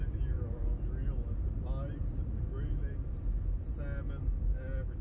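Steady low road and engine rumble inside a moving car's cabin, with people's voices talking over it at times.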